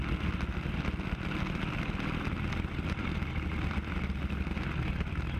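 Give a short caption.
Racing kart's single-cylinder engine running hard on the track, its note rising and falling with throttle through the corners and straights.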